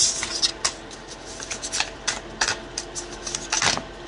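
Tarot cards being handled: a scatter of light snaps and taps as cards are drawn from the deck and set down on the table, about six in all, the loudest near the end.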